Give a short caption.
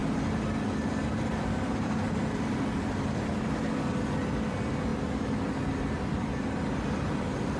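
Horizontal hydraulic baler running: a steady mechanical drone with a constant low hum.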